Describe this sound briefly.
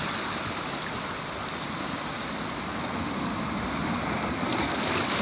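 Rough Sea of Japan surf breaking and washing over a rocky shore, a steady rush of churning water.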